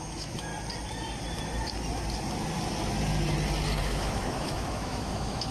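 A motor vehicle's engine running close by, growing louder about halfway through, over a steady low rumble.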